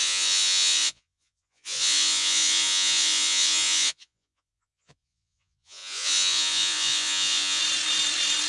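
Ozito cordless drill spinning a foam polishing pad with compound over a plastic display lens: a steady motor whine in three runs, the longest near the end, each starting and stopping suddenly.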